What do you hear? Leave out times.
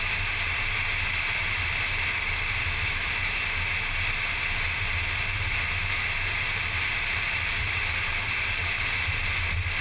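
Steady wind and road noise of a car driving at speed, picked up by a camera mounted outside on the hood: a constant rush with a low rumble underneath.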